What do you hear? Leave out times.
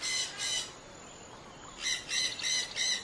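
Wild birds calling.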